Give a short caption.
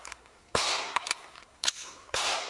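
AR-style rifle firing about a dozen single shots at an irregular pace, each sharp crack trailing off in a long echo.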